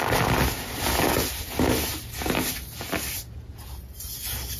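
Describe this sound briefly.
Hands squeezing and crushing clumps of dried, compressed baking soda, giving irregular crunchy bursts with short pauses between squeezes as the powder crumbles apart.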